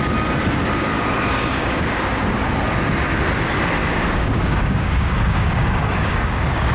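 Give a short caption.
Airbus A321 jet engines running with a high whine and a steady rumble as it taxis onto the runway.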